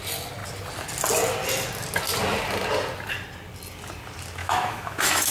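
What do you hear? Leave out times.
Hard plastic toy building pieces clicking and rattling as they are handled and pressed onto a stacked tower, in irregular short clatters.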